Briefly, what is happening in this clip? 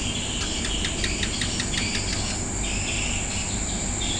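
Outdoor ambience of insects trilling steadily at a high pitch, with scattered irregular chirping throughout.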